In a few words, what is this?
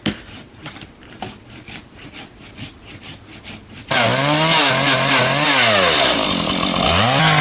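chainsaw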